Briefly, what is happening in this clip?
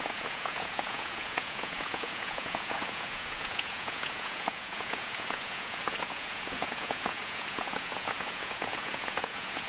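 Steady rain falling, with many scattered drops heard as small separate taps.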